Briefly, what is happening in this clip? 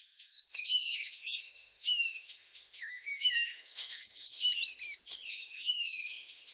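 Songbirds chirping and singing in quick, overlapping calls, over a high, steady insect buzz that drops out and comes back several times.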